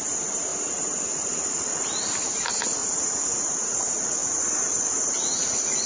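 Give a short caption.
Steady high-pitched buzzing of a summer insect chorus.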